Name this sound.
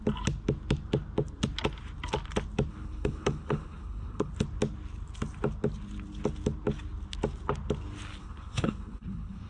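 knocking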